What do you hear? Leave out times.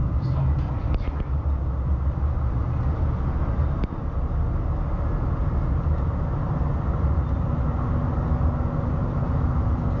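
Cabin noise of a tram in motion: a steady low rumble of the wheels on the rails and the running gear.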